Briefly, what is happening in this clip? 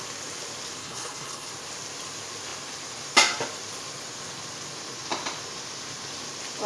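Vegetables frying in oil in an aluminium pot: a steady low sizzle, with a few sharp knocks.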